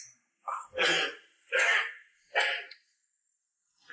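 An elderly man coughing hard, four short coughs in quick succession over about two seconds.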